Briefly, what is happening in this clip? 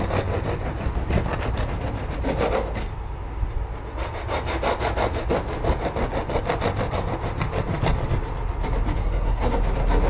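Serrated bread knife sawing through the crust and soft crumb of a loaf of white bread on a wooden board, in quick back-and-forth strokes. Two slices are cut.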